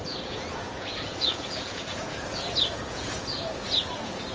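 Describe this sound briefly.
Outdoor birds chirping.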